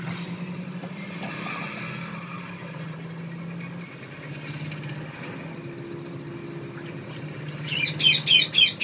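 Rapid run of about six high, falling chirps, typical of a small bird, starting about seven and a half seconds in. It is the loudest sound, over a steady low hum.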